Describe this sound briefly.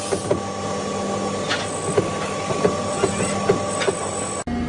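Drill press running, its spiral bit boring into a wooden frame held in a cross-slide vise, with a dense crackle of cutting and chips over the steady motor tone.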